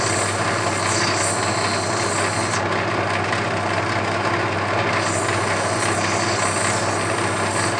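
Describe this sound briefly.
Electric motor of a lapidary grinding machine running with a steady hum, while rough opal is ground on a wet diamond wheel.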